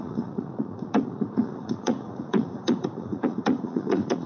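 Kinetic sand being crushed and compacted in a glass vase by a rod pressing down, a soft crunching with about a dozen crisp clicks at irregular intervals.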